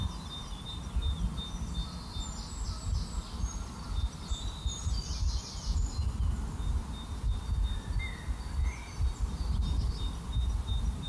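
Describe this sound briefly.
Outdoor background: an uneven low rumble of wind on the microphone, with scattered short bird chirps and a faint steady high thin tone.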